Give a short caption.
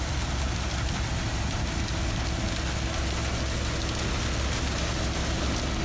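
Bizon BS Z110 combine harvester running under load as it harvests sunflowers with a John Greaves sunflower header: a steady, loud engine and machinery noise.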